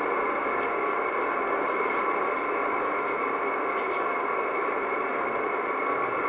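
Steady hiss of static from a 2 m FM amateur radio receiver on 145.800 MHz with its squelch open. No signal from the ISS is being received yet, because the station has not risen above the horizon.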